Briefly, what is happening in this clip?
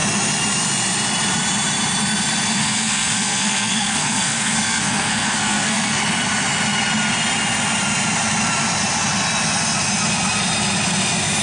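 A single-engine propeller plane drones low overhead, its engine note dropping in pitch as it passes.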